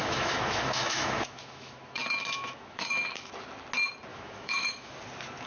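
For about two seconds there is a steady noisy hiss with a low hum. Then ice cubes drop one at a time into a stemmed glass: four sharp clinks, each ringing briefly.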